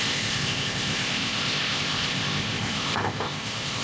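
Food sizzling steadily in hot oil in a pan, with one sharp knock about three seconds in.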